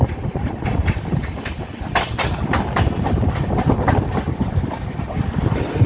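Passenger train coaches running on the rails: a steady rumble with irregular clacks and knocks from the wheels over rail joints.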